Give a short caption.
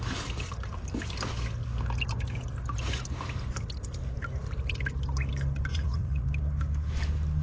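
River water trickling and dripping out of a freshly lifted whitebait net, draining through its fine mesh in many small patters.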